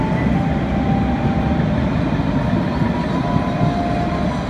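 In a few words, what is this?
subway train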